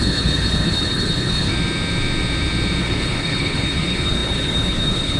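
Small handheld electric rotary tool running at high speed: a steady high-pitched motor whine with hiss, shifting slightly in pitch about two seconds in and again near the end.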